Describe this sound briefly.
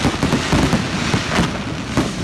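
Fireworks in a dense barrage: rapid, overlapping bangs from many shells.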